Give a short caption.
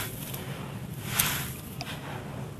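Handfuls of dry, crumbled clay grit scooped up and let fall onto a heap.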